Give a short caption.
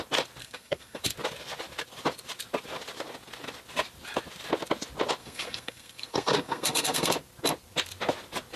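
Clicking, scraping and rattling from hands and a tool working on parts and wiring under a car's open trunk lid, coming in several bursts of quick clicks.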